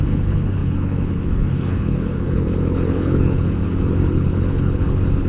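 Motorcycle engine running steadily at cruising speed while the bike is ridden, with a steady hum that holds its pitch.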